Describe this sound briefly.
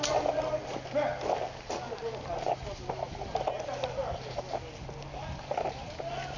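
Indistinct talk of several people in the background, with scattered footsteps and gear clicks and a steady low hum underneath.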